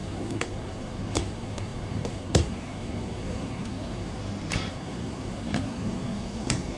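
Irregular sharp ticks and taps of a small stirrer knocking and scraping against a disposable plastic plate as pink slime is mixed, the loudest about one and two seconds in, over a steady low hum.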